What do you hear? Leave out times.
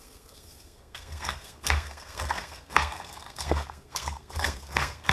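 A kitchen knife chopping food on a wooden cutting board in irregular runs of knocks.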